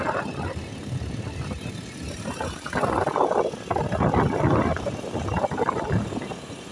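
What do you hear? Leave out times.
Car driving on a wet road: engine and tyre noise that rises and falls unevenly.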